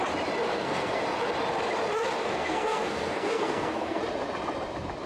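Freight train cars rolling past over a grade crossing: a loud, steady clatter with wavering wheel squeal, which eases off near the end. The cars are bouncing hard over the crossing, with a racket that sounded like it was going to derail.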